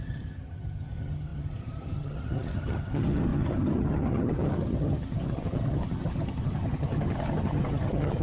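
A thunderclap about three seconds in that rumbles on into steady heavy rain, with a second loud rumble near the end. Before the thunder, a faint high tone fades away.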